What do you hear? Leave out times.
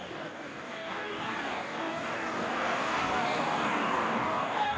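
Roadside traffic noise mixed with the voices of a marching crowd.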